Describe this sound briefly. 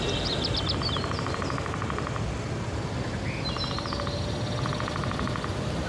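Outdoor ambience with birds chirping in short high calls and sweeps.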